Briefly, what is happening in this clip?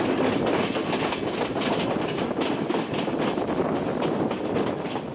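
Passenger train running along a station platform, heard from an open carriage door: wheels clattering over the rails in repeated clicks.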